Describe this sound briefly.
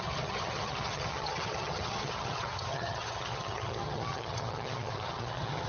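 Airsoft guns firing in bursts of rapid clicks, with indistinct voices shouting.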